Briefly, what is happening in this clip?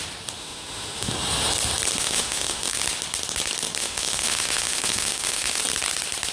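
Consumer firework ground fountains spraying sparks, with a dense crackling hiss from crackling stars.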